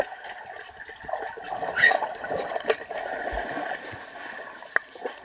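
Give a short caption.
Dogs swimming, heard through an underwater camera: muffled sloshing and gurgling water with irregular sharp splashes and clicks as their legs paddle, in a few louder surges.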